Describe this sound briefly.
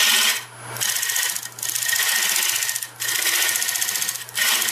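Carbide-tipped roughing gouge (Easy Wood Tools Easy Rougher) cutting into spinning mesquite on a wood lathe, making wide, rough cuts at the base of a hollow vessel.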